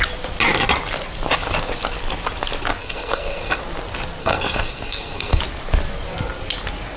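Close-miked eating with the hand: wet, sticky clicks and smacks of fingers mixing rice and curry on a steel plate, along with chewing.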